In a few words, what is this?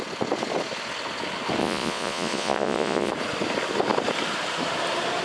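water truck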